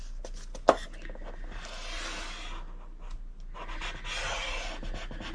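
A scoring tool is drawn along paper in the groove of a scoring board, scoring a fold line for an envelope flap. There is one sharp click about a second in, then two scraping strokes, the second one longer.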